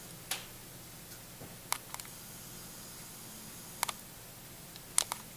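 A handful of sharp, isolated clicks, several in close pairs, over a faint low hum.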